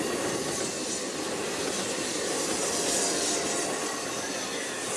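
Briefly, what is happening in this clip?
Amtrak passenger train approaching and passing close by, growing louder as the locomotive nears.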